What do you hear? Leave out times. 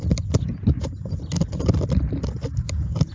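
Bicycle riding over a rough path: a steady low rumble from the tyres and wind on the microphone, with frequent rattling and clicking from the bike.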